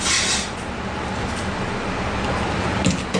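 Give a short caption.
Kitchen knife cutting through the head of a hairtail on a cutting board.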